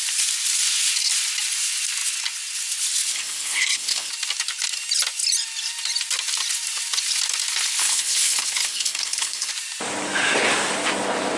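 Plastic tarp crackling and rustling, with many small sharp clicks and a few louder ticks. Near the end the sound changes abruptly to a duller, fuller noise.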